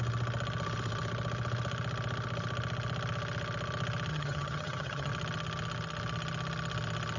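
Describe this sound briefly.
Small brass live-steam model boat engine running steadily with its propeller spinning, making a steady hum.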